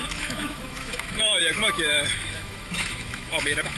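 People's voices talking, with one loud, high-pitched call or exclamation about one and a half seconds in.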